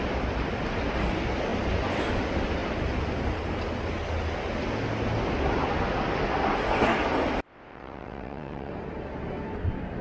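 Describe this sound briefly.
Sea surf breaking and washing against a rocky shore.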